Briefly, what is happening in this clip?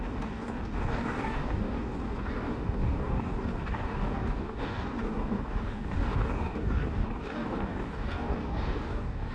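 Specialized Turbo Levo e-mountain bike rolling fast down a rough dirt trail: steady wind buffeting on the helmet-mounted camera's microphone, mixed with constant tyre noise and irregular rattles and knocks from the bike over the ground.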